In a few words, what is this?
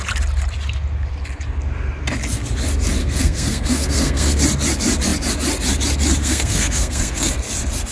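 scrubbing brush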